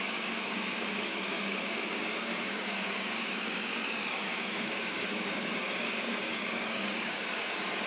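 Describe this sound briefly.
Hand-held electric hair dryer blowing steadily on a silk screen to dry it: an even, unbroken motor-and-air rush.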